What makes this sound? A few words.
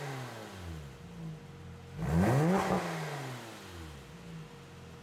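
car exhaust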